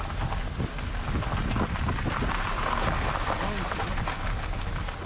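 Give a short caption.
Wind buffeting the camera microphone: a loud, gusty rumble that rises and falls throughout, with scattered crackles.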